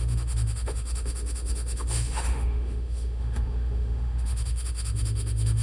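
Colored pencil scratching on paper in quick, faint strokes as boxes on a printed chart are shaded in.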